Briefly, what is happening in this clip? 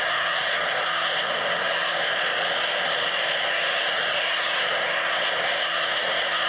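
Pressure-washer jet spraying underwater, a loud, steady hiss with a faint constant hum beneath it.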